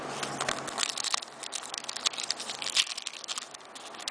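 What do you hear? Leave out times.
Silver foil trading-card pack crinkling and being torn open by hand.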